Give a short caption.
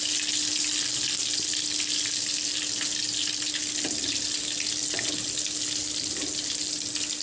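Hot oil sizzling steadily as prawn-masala-coated egg balls deep-fry in a metal pan.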